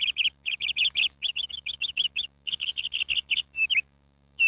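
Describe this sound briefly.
A songbird chirping and singing fast trilled phrases, in repeated bursts with short pauses, over a faint steady low hum.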